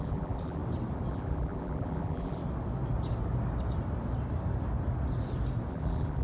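A low, steady rumble that cannot be placed, with small birds chirping faintly now and then.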